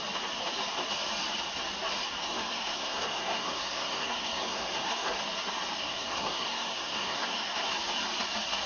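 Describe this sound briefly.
Large sawmill band saw ripping a log lengthwise: a loud, steady, high-pitched noise from the blade cutting through the wood.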